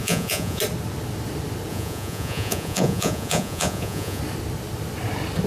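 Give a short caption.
Rotary decade switches on an Eico 1171 resistance decade box clicking through their detents as the knobs are turned.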